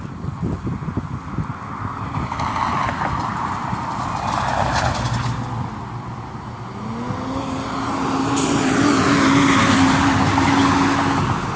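Road traffic on a city street: one car passes about four seconds in, then a louder vehicle with a steady engine hum passes, loudest about nine seconds in.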